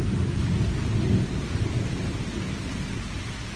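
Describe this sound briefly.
Steady hiss of rain falling.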